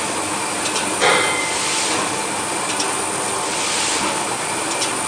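Setmaster suction-feed paper collator running: a steady airy hiss with a faint steady hum, faint regular clicks every second or two, and one louder swish about half a second in.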